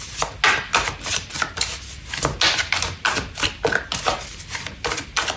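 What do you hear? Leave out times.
Tarot cards being shuffled and handled.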